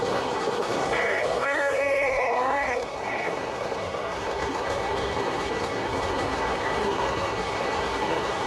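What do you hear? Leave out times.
Model train running past on its track with a steady rolling rumble of wheels on rail.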